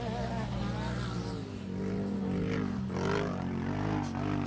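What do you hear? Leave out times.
Engines of 1000cc-class side-by-side UTVs racing on a dirt track, their pitch rising and falling as the drivers rev up and back off, over a steady low drone.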